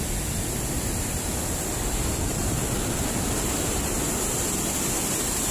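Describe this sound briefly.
River water rushing over rocks and surging past a bridge pier below a weir.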